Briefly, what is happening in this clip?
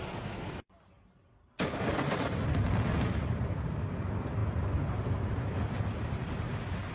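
Controlled demolitions one after another: explosive charges going off and bridges and a tall structure collapsing. The sound comes in three separate stretches, each starting suddenly and running on as a long, heavy rumble.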